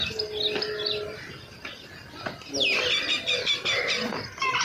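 Small birds chirping and twittering in quick repeated notes, sparse at first and busier from about halfway through. A faint steady tone sits underneath for the first second or so.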